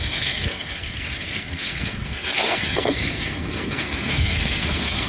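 Wind rumbling on the microphone outdoors, with a short burst of noise about two and a half seconds in.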